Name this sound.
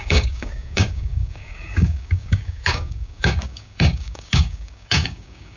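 knocking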